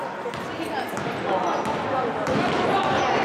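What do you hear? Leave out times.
A basketball bouncing on a hardwood gym floor.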